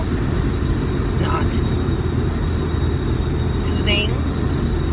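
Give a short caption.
Steady road and engine rumble inside a moving car's cabin, with a few short snatches of a woman's voice.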